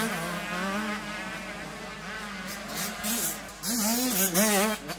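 85cc two-stroke motocross bike engines revving on and off the throttle, the pitch rising and falling over and over. The loudest burst of revs comes about four seconds in.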